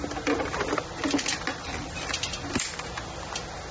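A quick run of clicks and knocks from hands unplugging an e-bike's second battery and handling its connector, busiest in the first three seconds.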